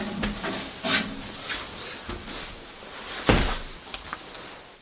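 A few separate wooden knocks and clunks, as of tools and boards being handled. The loudest comes about three seconds in, and a sharp one just before the end.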